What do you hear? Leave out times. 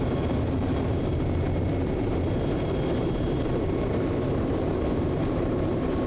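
KT-1B Woongbi trainer's single turboprop engine and propeller heard from inside the cockpit in flight: a loud, steady drone, with faint high whistling tones that come and go.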